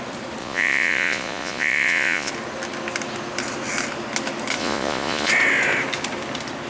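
A crow cawing: three loud harsh caws of about half a second each, the first two close together and the third a few seconds later, with a fainter call between them.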